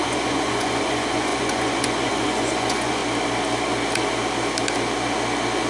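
Steady low background hum with a few faint, sharp clicks of a pick working the pins of a five-pin Defiant padlock under tension; the clearest clicks come about three and a half and four and a half seconds in.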